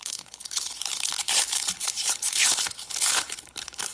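Foil wrapper of a 2018 Panini Prestige football card pack being torn open and crinkled by hand: irregular crackling rustles.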